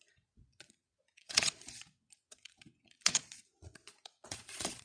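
Pages of an A5 paper gift-tag pad being leafed through by hand: light paper rustles and ticks, with three louder page swishes spaced a bit over a second apart.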